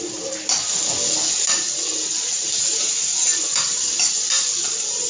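Diced food sizzling in a hot frying pan as it is stirred, the sizzle growing louder about half a second in. A few sharp clicks of the utensil against the pan stand out, two near the start and several near the end.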